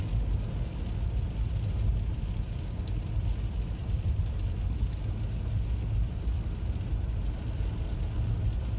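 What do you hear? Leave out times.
Steady road and tyre noise heard inside a car cabin, cruising at highway speed on a wet road.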